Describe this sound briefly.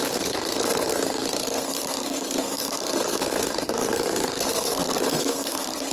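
Toy dominoes toppling one after another in long chains: a fast, continuous clatter of small clicks.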